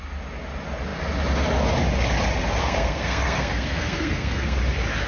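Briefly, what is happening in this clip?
An East Midlands Railway Class 222 Meridian diesel multiple unit passing at speed without stopping.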